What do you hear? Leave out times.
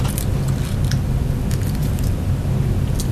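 Scattered small clicks and crinkles of eating and of handling food and a small sauce packet, heard close up.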